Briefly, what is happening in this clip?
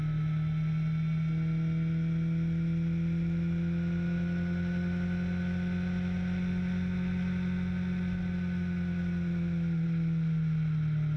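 Motorcycle engine running hard on a track lap.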